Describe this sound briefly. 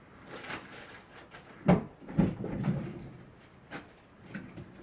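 Knocks and handling noises.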